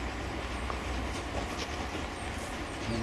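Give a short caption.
Steady low rumble under an even hiss of outdoor background noise.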